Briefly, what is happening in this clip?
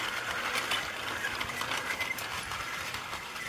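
Plarail battery-powered toy train, several motorized cars coupled into one long train, whirring and rattling along plastic track.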